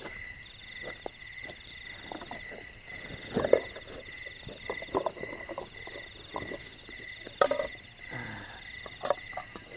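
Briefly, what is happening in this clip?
Night insects trilling steadily, several high, pulsing trills at different pitches overlapping in a continuous chorus.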